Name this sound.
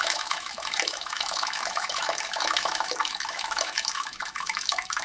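water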